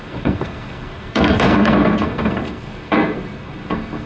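Steel MOLLE panel and bolt hardware clattering on the tailgate: a small click, then a loud rattling clank about one and a half seconds in, and a single sharper knock near the end.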